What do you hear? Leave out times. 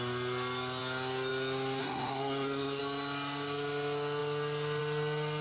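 Scooter engine with a VMC GS125 kit and SIP Road banana expansion-chamber exhaust, on a roller dyno.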